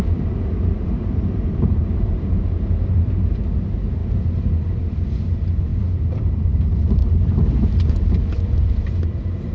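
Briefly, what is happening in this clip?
A car being driven along a road: a steady low rumble of engine and tyre noise.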